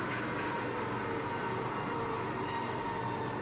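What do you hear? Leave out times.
Von Roll MkIII monorail train running along its beam, heard from inside the car: a steady running noise with a constant whine.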